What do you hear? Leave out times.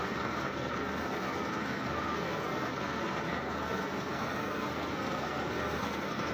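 Borewell drilling rig running steadily with a constant low drone. The drill rod turns in the hole while air blows rock dust up out of the bore, giving an even rushing noise over the engine.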